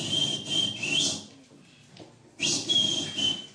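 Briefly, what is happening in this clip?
Shrill whistling blown into a microphone.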